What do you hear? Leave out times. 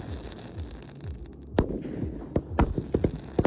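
Consumer fireworks going off.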